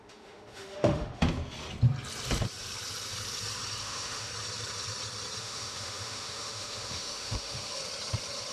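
Kitchen tap running steadily into a large stainless-steel stockpot, filling it with water. It starts about two seconds in, after a few knocks as the pot is handled in the sink.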